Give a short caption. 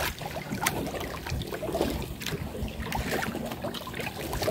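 Choppy sea water lapping and slapping against the hull of a small outrigger boat, with irregular light clicks and rustles from a nylon gill net being hauled and handled.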